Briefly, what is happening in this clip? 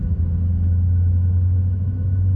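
Boeing 737 jet engines heard from inside the cabin while taxiing: a loud, steady low drone with a faint hum above it.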